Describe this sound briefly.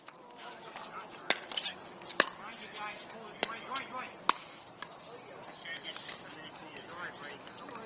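Pickleball paddles hitting hard plastic balls: sharp pops at irregular intervals from the rallies, over a background of voices.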